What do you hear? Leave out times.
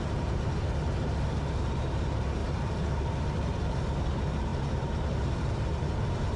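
Massey Ferguson 86 combine harvester running under load while cutting grain, heard from inside its cab as a loud, steady mechanical din with a constant hum.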